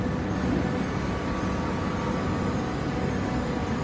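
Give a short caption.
Fully automatic horizontal hydraulic baler running, its motor and pump giving a steady hum with a few held tones.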